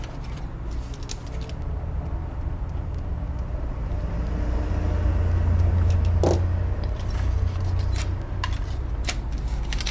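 Paper banknotes rustling as a stack of cash is handled and counted by hand, with scattered light clicks. Under it runs a steady low rumble that swells in the middle.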